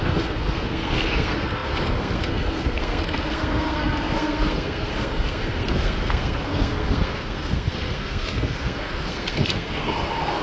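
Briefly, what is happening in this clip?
Wind buffeting the microphone of a handlebar- or body-mounted camera on a mountain bike riding along an asphalt road, a steady rushing noise.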